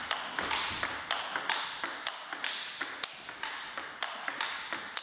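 Table tennis ball clicking off the table and the racket in a steady forehand topspin rally, about four knocks a second, each ringing briefly in a reverberant sports hall.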